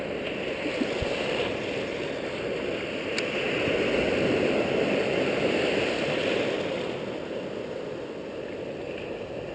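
Ocean surf washing in over the shallows: a steady rushing of breaking waves that swells as a wave surges in about four seconds in and eases off after about seven seconds.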